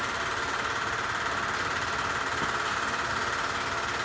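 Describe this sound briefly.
Film projector running, a steady mechanical whirr and fine rapid clatter that does not change.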